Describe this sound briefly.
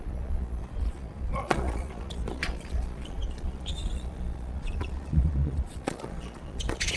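Tennis ball struck by rackets and bouncing on a hard court.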